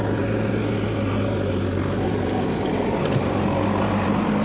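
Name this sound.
backhoe loader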